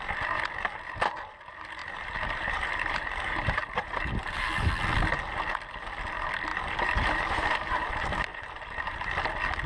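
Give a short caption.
Mountain bike rolling along a dirt and leaf-covered singletrack trail: a steady rush of tyre noise and wind on the microphone, with the bike rattling and knocking sharply over bumps many times.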